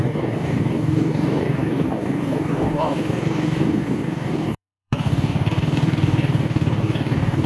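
A small motorcycle engine running steadily under way, a close, even throbbing drone heard from on the bike. It cuts out briefly a little before five seconds in, then carries on.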